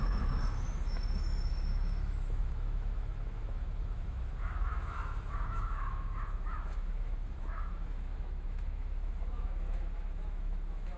Zhongshan District, Taipei City - Walking through the small streets
Walking through the small streets, Environmental sounds, Motorcycle sound, Traffic Sound, Binaural recordings, Zoom H4n+ Soundman OKM II
Taipei City, Taiwan, February 2014